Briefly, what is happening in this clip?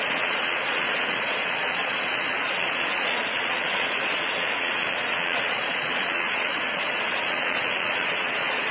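Sombrun waterfall's water falling and rushing steadily, at its lower dry-season flow.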